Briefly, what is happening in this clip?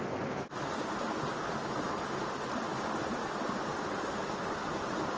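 Shallow river running over stones: a steady rushing, babbling water sound.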